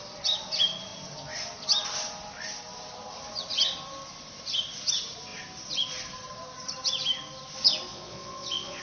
Soundscapes > Urban
A street in Fes - Morocco
I recorded this sound in Fes (Morocco) looking down on a narrow street from my window, using my mobile phone.
field-recording, Morocco